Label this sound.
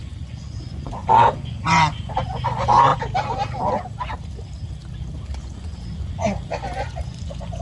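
goose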